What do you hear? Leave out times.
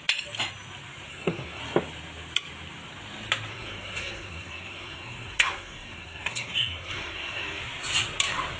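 Metal spatula clicking and scraping against a metal wok while vegetables and shrimp are stir-fried, over a low sizzle.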